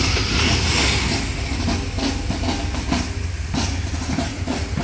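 Several motorcycle engines running at low speed as a column of touring motorcycles rides slowly by, a steady deep rumble.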